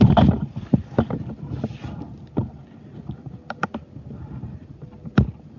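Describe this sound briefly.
Handling noise at a workbench.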